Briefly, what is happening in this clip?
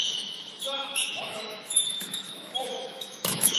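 Pickup basketball game on a hardwood gym floor: the ball bouncing, sneakers squeaking and players calling out, all echoing in the large hall.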